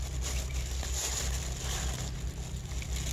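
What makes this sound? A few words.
splash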